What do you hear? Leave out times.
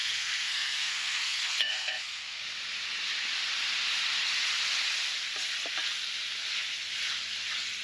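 Cubes of meat sizzling in hot oil in a metal frying pan over campfire coals, with a few sharp knocks of a wooden spoon against the pan as the meat is stirred.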